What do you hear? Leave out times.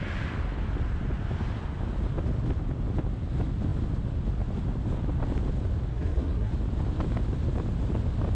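Wind buffeting the camera microphone over a steady low road rumble from a car driving along a street.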